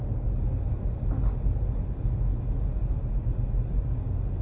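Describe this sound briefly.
Steady low rumble of background noise.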